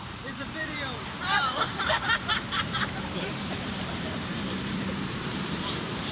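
Steady road-traffic noise from passing vehicles, with a brief burst of people's voices between about one and a half and three seconds in.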